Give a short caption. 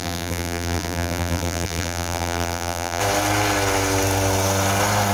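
Motorized snow scooter's small engine running at a steady pitch, growing steadily louder as the machine comes closer.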